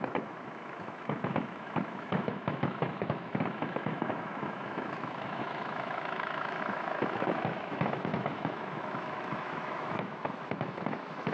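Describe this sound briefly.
Distant fireworks display: a long run of bangs and crackling.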